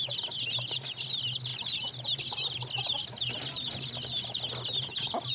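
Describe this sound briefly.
A brood of chicks peeping constantly in a dense, high-pitched chorus as they feed.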